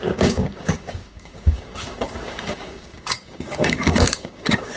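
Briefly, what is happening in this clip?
A box cutter slitting packing tape on a cardboard box and the flaps being pulled open: irregular scrapes, rips and crinkles of tape and cardboard, with several sharp clicks.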